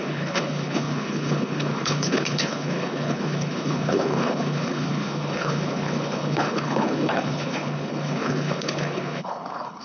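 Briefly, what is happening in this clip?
Plastic toy figures being handled and knocked against a wooden floor and stair rail: scattered clicks and clatters over a steady low hum.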